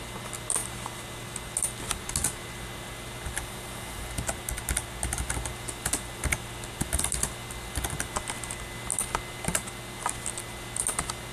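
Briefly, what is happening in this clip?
Computer keyboard typing: keystrokes come in short irregular runs with pauses between.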